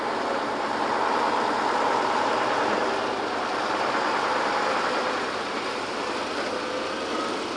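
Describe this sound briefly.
Diesel dump truck and excavator working at an earthworks site: a steady engine noise.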